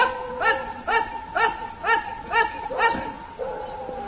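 Hunting dogs baying at a paca, a regular run of about seven barks at roughly two a second that stops about three seconds in, with a held drawn-out tone beneath. Insects buzz steadily at a high pitch.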